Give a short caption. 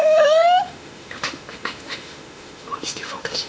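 A domestic cat vocalizing at a bird it has spotted outside: short clicky sounds, a brief chirp.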